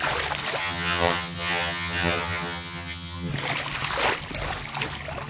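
River water splashing and sloshing close by in uneven surges, about a second apart.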